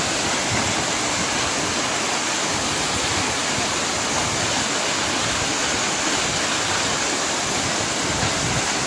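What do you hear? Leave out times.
Waterfall pouring steadily over a rock face onto boulders and into a shallow pool.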